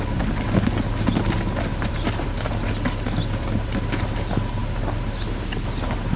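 Sheep hooves, a ewe and her lamb, stepping on hard, dry dirt: a run of small irregular clicks and scuffs over a steady low background hum.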